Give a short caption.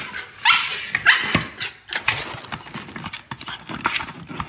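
Staffordshire Bull Terrier excitedly 'talking' to her ball.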